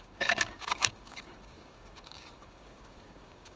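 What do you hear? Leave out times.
Small scissors snipping card stock to trim out a stamped sentiment, with a scattering of short snips and paper-handling rustles between quiet stretches.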